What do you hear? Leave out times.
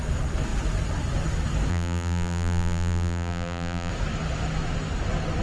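Steady rushing background noise over a low hum.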